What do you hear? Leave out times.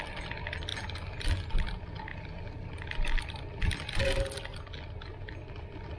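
Bicycle rolling along a bumpy dirt forest trail: a steady low rumble of tyres on dirt, with scattered knocks and rattles from the bike over the bumps.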